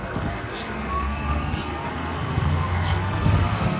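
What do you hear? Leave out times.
Street traffic.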